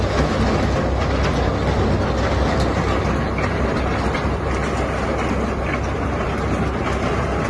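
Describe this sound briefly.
Concrete batching plant running on a test run: its mixer and machinery give a loud, steady mechanical noise with a dense rattle, while the truck mixer waits under the discharge outlet.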